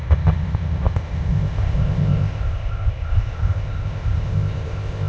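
Diesel locomotives of an approaching coal train, TasRail 2051 and 2054, a low steady engine rumble whose pitch shifts slightly as they work, with a faint steady high tone over it.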